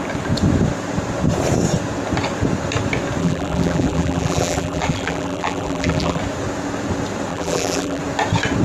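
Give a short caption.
Eating from a glass bowl: a metal spoon clinking and scraping against the glass, with slurping and chewing as the porridge is tipped toward the mouth.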